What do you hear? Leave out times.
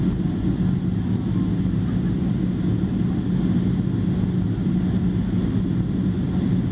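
Cabin noise of a Boeing 737-700 on descent toward landing, heard inside the cabin by the wing: the CFM56 turbofan engines and the airflow over the fuselage make a steady, loud low drone with one held humming tone.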